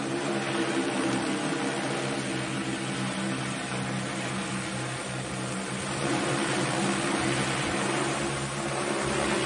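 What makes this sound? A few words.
drone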